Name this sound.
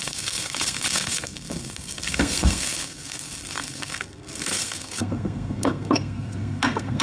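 plastic bag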